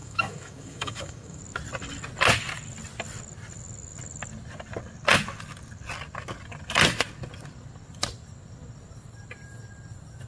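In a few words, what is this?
bamboo chopping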